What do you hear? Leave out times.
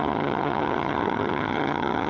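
Eurocopter BK117 twin-turbine helicopter climbing away after takeoff: steady rotor and turbine noise.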